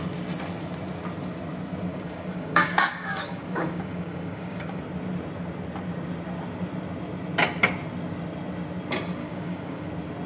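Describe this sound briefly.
A wooden spatula stirring biryani rice in a stainless steel pot, knocking sharply against the pot several times, mostly in quick pairs, over a steady low hum.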